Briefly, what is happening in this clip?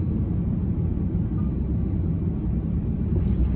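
Boeing 787-10 heard from inside the cabin on final approach: a steady low rumble of the engines and airflow.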